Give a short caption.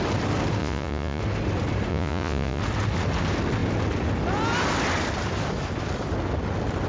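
Avalanche: a mass of snow sliding down a forested mountainside with a steady low rumble.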